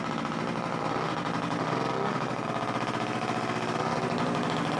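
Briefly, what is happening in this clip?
Puch Magnum X moped's two-stroke single-cylinder engine running just after a cold start.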